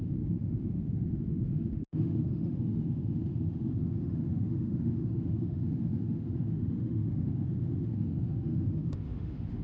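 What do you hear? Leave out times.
Jet airliner cabin noise heard from a window seat: a steady low rumble of engines and airflow.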